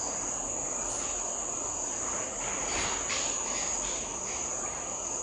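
A felt-tip marker writing on a whiteboard, giving a few faint short scratches. Under it runs a steady high-pitched whine or trill.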